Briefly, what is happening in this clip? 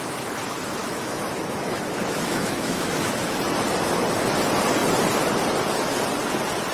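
Ocean surf: waves breaking and washing ashore.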